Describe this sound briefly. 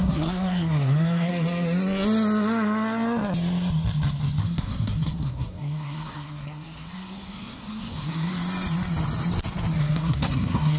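Rally car driven flat out on a tarmac special stage, its engine revving hard and dropping repeatedly through quick gear changes and lifts as it approaches.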